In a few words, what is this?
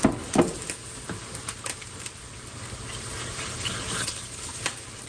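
frying pan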